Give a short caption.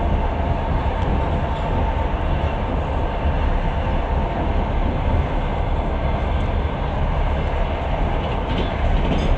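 Passenger train running at speed, heard from aboard the carriage: a steady rumble of wheels on rails, with a few faint clicks now and then.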